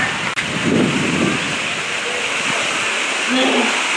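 Steady rush of water pouring from a rock outlet into a pond, broken by an abrupt cut about half a second in, with faint voices of people in the background around a second in and near the end.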